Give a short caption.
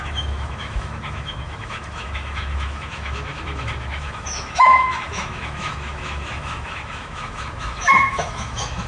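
Dogs at play.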